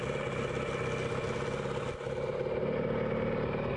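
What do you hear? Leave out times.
Yamaha 20 hp two-stroke outboard running steadily on a garden-hose flush attachment, test-run on its freshly rebuilt fuel pump.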